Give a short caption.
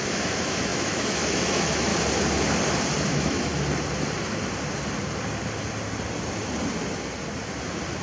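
Ocean surf washing onto a sandy shore.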